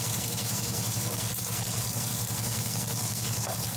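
Food frying in a pan, sizzling steadily, with a few light clicks and a low steady hum underneath.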